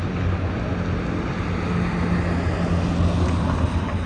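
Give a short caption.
An engine running close by.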